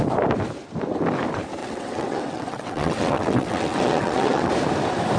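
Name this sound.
snowboard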